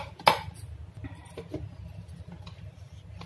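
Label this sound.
mixer grinder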